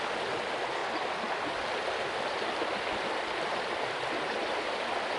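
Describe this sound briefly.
Water flowing in a small ditch, a steady, unbroken babbling rush.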